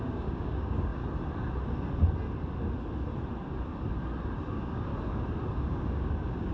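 Seoul Subway Line 8 train running through a tunnel: a steady low rumble of wheels on rail, with one sharp knock about one and a half seconds in.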